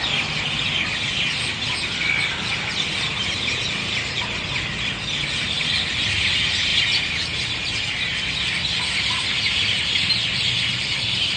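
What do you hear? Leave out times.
Dense, continuous night chorus of many small calling animals, a steady high-pitched shimmering trill that never breaks, with a faint low rumble underneath.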